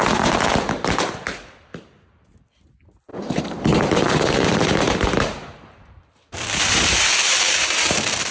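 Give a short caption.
Diwali fireworks: a ground firework sprays sparks with two loud rushing hisses.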